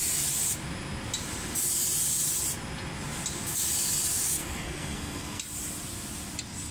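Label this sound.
spray gun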